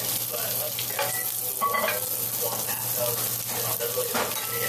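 French toast sizzling as it fries in an oiled pan, with a few sharp taps and scrapes of a plastic spatula against the pan, the sharpest about four seconds in. A low steady hum runs underneath.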